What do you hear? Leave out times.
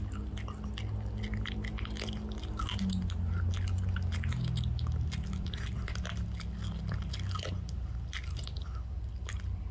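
Small white Pekingese dog chewing and gnawing raw chicken from a hand: irregular wet chewing clicks and occasional crunches. A low hum runs underneath.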